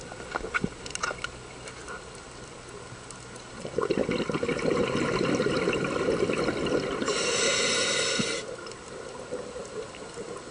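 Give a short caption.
Scuba diver breathing through a regulator underwater.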